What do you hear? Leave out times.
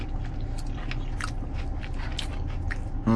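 A person chewing a crispy fried chicken nugget, with quick crunching clicks throughout.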